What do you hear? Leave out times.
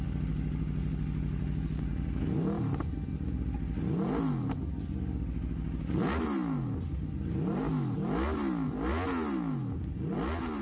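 2022 Aprilia RSV4 1100 Factory's V4 engine breathing through an SC Project SC1-R exhaust.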